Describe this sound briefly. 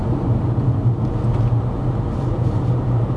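Steady low drone of a car driving, heard from inside its cabin: engine and road noise at an even speed.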